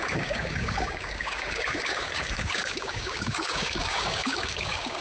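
Small waves lapping against a rocky shore, with scattered splashes and clicks, most around the middle, as a hooked fish is pulled from the water and lifted out.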